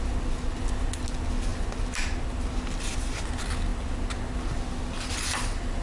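Coloring book's paper page being turned by hand: a single sharp tick about one and a half seconds in, then a brief paper swish near the end as the page goes over, over a low steady hum.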